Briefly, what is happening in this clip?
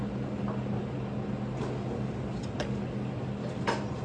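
Steady low mechanical hum of commercial kitchen machinery, with a few faint knocks of a knife blade against a plastic cutting board as fish is sliced.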